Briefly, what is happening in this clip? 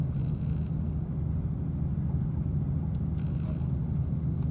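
A steady low mechanical hum at an even level, with a few faint short chirps and clicks over it.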